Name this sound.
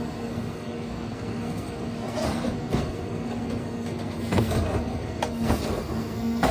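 garbage truck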